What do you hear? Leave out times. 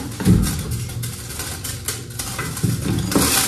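Basin wrench working a supply-line nut under a sink: small metal clicks and scrapes as the fitting is loosened.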